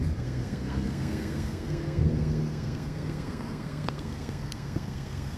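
Street traffic: a vehicle engine's low steady hum, loudest about two seconds in, over wind rumbling on the microphone.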